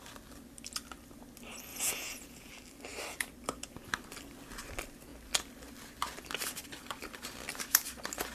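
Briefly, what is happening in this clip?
Close-miked chewing of Choco Pie with whipped cream, made up of scattered short mouth clicks and smacks at irregular intervals over a low steady hum.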